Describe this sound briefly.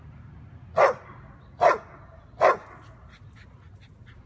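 A dog barking in single sharp barks, about a dozen in all: a few spread out over the first two-thirds.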